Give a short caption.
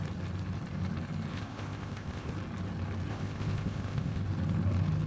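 Sliced ash gourd cooking in a wok on the stove: a steady low rumble with faint sizzling, while a plastic spoon stirs the gourd.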